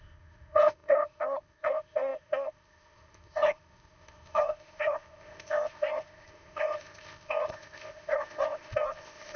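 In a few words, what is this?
dog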